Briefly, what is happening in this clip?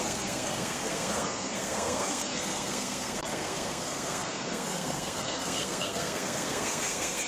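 A procession of 50cc two-stroke mopeds riding past one after another, their small engines running in a steady, unbroken stream of noise.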